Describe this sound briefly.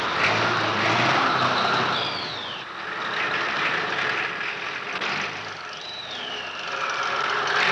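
A tipper lorry's engine starts and runs hard as the lorry pulls away, surging in loudness several times. It is cut through by several high squeals that fall in pitch.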